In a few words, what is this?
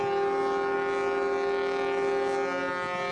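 ship horn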